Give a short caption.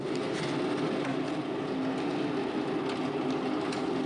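A steady droning hum, with scattered sharp clicks and taps of tools and plastic cover parts being handled on a treadmill.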